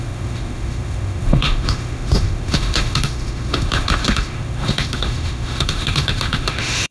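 A run of light, irregular clicks and taps over a steady low hum, starting about one and a half seconds in and cutting off suddenly near the end.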